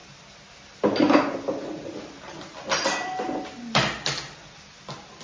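Kitchen clatter: a burst of knocks and clinks about a second in, followed by several more sharp clinks and knocks, as crockery and kitchen items are handled and an upper cupboard is opened.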